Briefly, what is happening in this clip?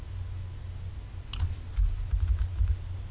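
A handful of scattered, separate clicks from a computer mouse, over a steady low hum.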